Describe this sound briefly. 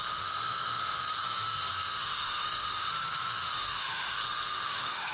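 MJX X101 quadcopter's motors and propellers whining steadily at a high pitch, heard up close from a camera mounted on the drone.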